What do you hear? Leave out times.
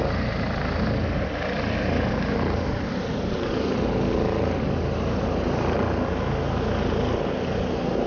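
Mountain rescue helicopter running steadily close by, a loud, continuous rotor noise.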